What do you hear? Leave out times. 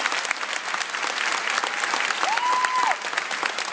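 Large audience applauding.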